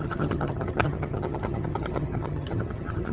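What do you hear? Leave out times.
A scratcher tool scraping the foil circles of a paper scratch-off savings card in quick, light, continuous strokes.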